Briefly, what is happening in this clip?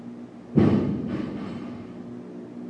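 A 45-pound barbell loaded with 35-pound plates is dropped from overhead onto a rubber gym floor.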